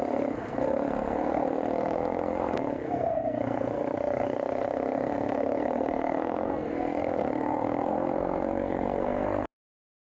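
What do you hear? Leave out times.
Off-road trail motorcycle engine running under load on a dirt track, its pitch rising and falling with the throttle.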